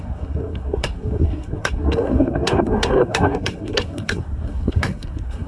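Hand-forged Nesmuk-style camping nadae chopping a thin branch against a wooden stump: about a dozen sharp, irregular chops, some close together.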